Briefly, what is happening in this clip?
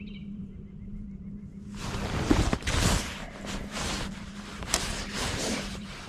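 Birds chirping now and then, with one short trill, over a steady low hum.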